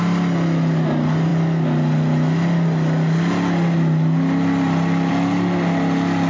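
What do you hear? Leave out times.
Lifted mud truck's engine running loud as it churns through the mud pit.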